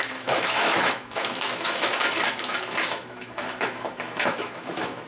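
Crinkly metallic plastic snack bag crackling and rustling in hand, a quick run of short crackles, loudest about a second in and growing fainter and sparser toward the end.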